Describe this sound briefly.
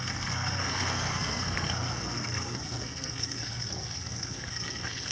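Running water trickling steadily, swelling a little now and then.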